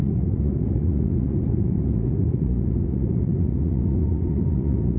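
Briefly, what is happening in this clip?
Steady low rumble of cabin noise inside an Airbus A320-232 climbing after takeoff: its IAE V2500 turbofans at climb thrust and air rushing past the fuselage.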